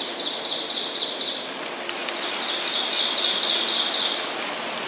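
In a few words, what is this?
ovenbird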